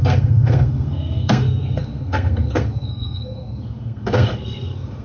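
Pliers working a tight laptop hinge loose: scattered clicks and knocks of the tool on the hinge over a low handling rumble. The two loudest knocks come about one and a half seconds in and a little after four seconds.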